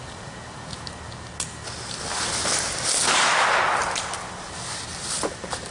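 A small firework set in a plastic toy tank: a hiss builds from about two seconds in, then it goes off with a sharp rushing burst about three seconds in that blows the turret off and fades over about a second. Scattered sharp clicks and crackles follow.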